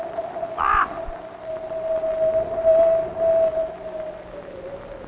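A common raven calls once, about a second in, over a faint, steady held tone.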